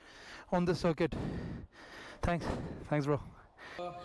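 A man's voice speaking in a few short bursts, with a steady background hiss between them.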